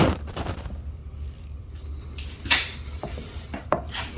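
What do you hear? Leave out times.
Handling noises: scattered clicks and knocks.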